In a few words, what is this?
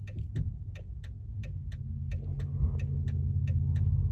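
car clicking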